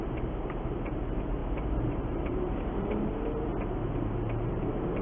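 Car's turn-signal indicator ticking evenly, about two to three ticks a second, over a low steady hum while the car sits stopped at the lights. A single brief knock sounds just after the start.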